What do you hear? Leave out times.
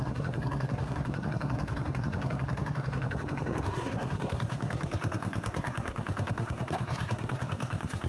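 Single-cylinder diesel engine of a two-wheel hand tractor running steadily under load as the tractor's cage wheels work through paddy mud, with a fast, even beat of firing strokes.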